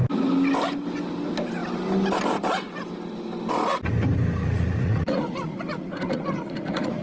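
Metal clanks and scraping as a heavy truck differential carrier is worked by hand into its rear axle housing, with the sharpest knocks less than a second in and again just before the four-second mark. A steady low hum cuts out early, comes back about four seconds in and stops again a second later.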